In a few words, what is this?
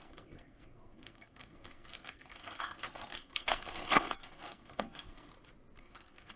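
card packs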